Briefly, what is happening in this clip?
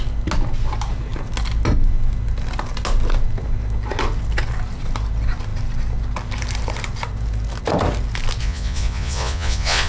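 Hands opening a Donruss Optic Choice trading-card box and tearing open its foil card pack: a string of short crinkling and tearing rustles, a few of them louder.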